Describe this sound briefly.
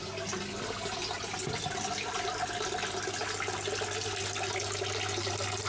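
Return water from a hydroponic growing tower pouring and splashing into the reservoir tub, over the steady low hum of a 2000 L/h submersible pump.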